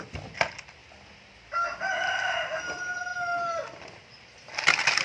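A rooster crowing once: a long held call of about two seconds that drops in pitch at its end. A few light clicks come before it, and a short, loud clattering burst follows near the end.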